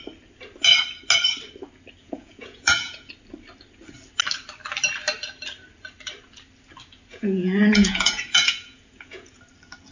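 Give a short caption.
Metal spoon and fork clinking and scraping against ceramic bowls and a plate at irregular intervals, a few sharp clinks standing out, with quieter chewing and mouth sounds between.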